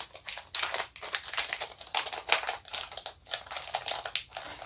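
Small plastic packaging wrapper being torn open and crinkled by hand: a run of irregular crackles.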